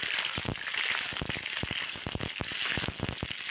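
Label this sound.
frying food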